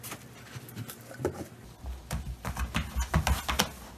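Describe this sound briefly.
Corgi rummaging in a cardboard box: cardboard scraping and rustling.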